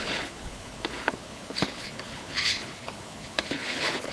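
Handling noise: scattered sharp clicks and a few short soft rustles as the camera is moved about, at one point brushing against an animal's fur.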